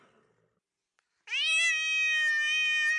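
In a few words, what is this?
animal calls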